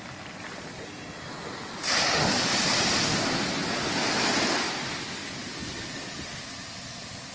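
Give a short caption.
Small waves washing onto a sandy beach, with wind on the microphone. Three loud rushes of noise stand out.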